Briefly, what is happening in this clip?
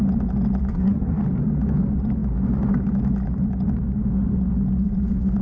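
Mountain bike riding along a dirt singletrack, heard as a loud, steady low rumble on a bike- or helmet-mounted camera microphone, with occasional small clicks and rattles.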